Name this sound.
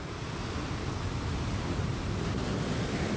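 rushing noise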